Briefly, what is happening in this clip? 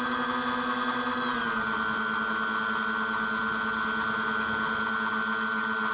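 Twin motors and propellers of an RC airplane heard from a camera on the plane itself.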